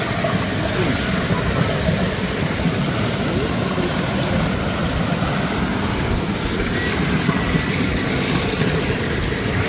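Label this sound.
insects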